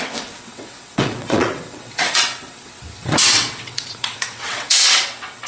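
Hand-handled plastic and metal engine parts and tools being moved and set down: a string of about eight irregular knocks, clunks and short scraping clatters.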